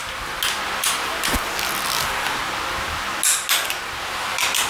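Torque wrench and socket working the ARP head-stud nuts of a Toyota 4A-GE engine as the cylinder head is torqued down in stages: a string of sharp metallic clicks and clinks at irregular intervals, the loudest about three and a half seconds in.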